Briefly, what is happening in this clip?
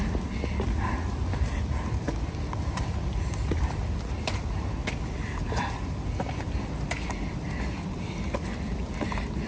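A trail runner's irregular footsteps and small knocks of the handheld phone over a steady low rumble of wind on the microphone.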